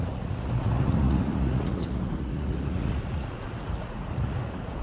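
Seawater rushing and splashing past a surfboard moving through the surf, with wind buffeting the microphone; a single sharp tick about two seconds in.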